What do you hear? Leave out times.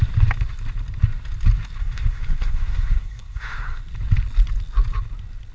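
Cross-country mountain bike riding fast down a dirt singletrack. There is a continuous, uneven low rumble from the tyres and trail vibration, with wind on the camera microphone.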